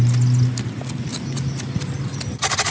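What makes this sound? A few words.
twigs snapping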